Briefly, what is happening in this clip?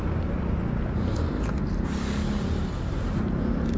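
Honda Airblade scooter running while riding through city traffic, with steady wind and road rumble on the microphone and other vehicles passing.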